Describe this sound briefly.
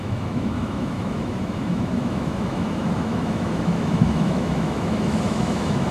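Passenger railcar running into the station along the platform track, a low steady hum and rumble from its engine and wheels growing louder as it approaches.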